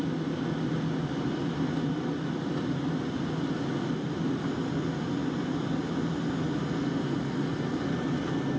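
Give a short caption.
Steady cabin drone of a Fokker 70 airliner on its approach, heard from a window seat beside its rear-mounted Rolls-Royce Tay turbofan engines. A constant low engine hum sits over rushing airflow, unchanging throughout.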